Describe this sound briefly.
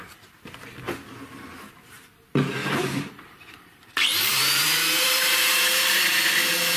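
Angle grinder rigged as a homemade wood router.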